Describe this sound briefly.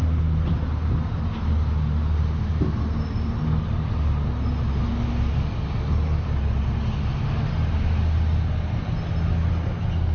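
Heavy diesel engine of earthmoving machinery running steadily, its engine note rising and falling repeatedly as it works under load.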